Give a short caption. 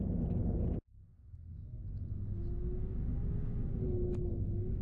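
Inside a 2008 Scania K310UB bus on the move: its 8.9-litre five-cylinder DC9 diesel and ZF Ecomat six-speed automatic running, with a whine rising and falling in pitch over the engine.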